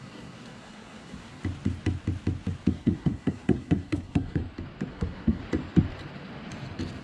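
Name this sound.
hand pick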